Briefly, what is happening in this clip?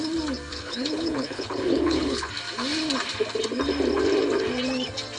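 Pigeons cooing.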